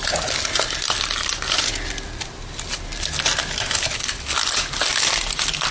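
Plastic packaging crinkling and crackling in irregular bursts as it is worked open by hand, with a denser run of crackles about four and a half seconds in.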